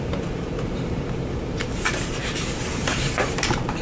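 A picture book's paper page being turned by hand and smoothed flat: a few soft rustles and taps in the second half, the loudest a little before the end, over a faint room hum.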